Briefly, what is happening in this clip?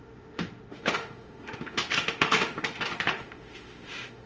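Kitchenware clattering: pots, a plate and utensils knocked and handled in two busy spells of sharp clinks and clanks, over a steady low hum.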